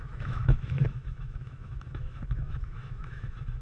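Wind buffeting a skydiver's helmet camera microphone: a steady rumble with a couple of sharp knocks about a second in.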